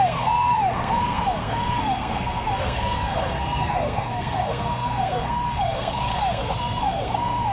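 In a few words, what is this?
siren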